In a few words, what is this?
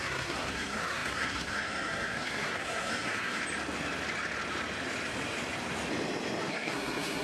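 freight train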